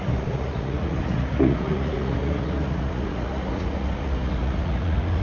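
Steady low rumble of street traffic. About one and a half seconds in comes a sharp knock with a short scraping squeal, as the white plastic chair is moved on the tiled balcony floor.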